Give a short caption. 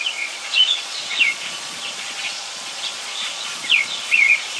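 American robin singing.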